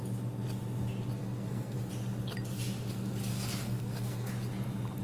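Spoons clinking and scraping in ceramic soup bowls and soft sips of soup, over a steady low hum.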